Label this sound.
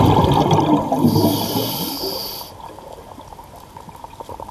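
scuba regulator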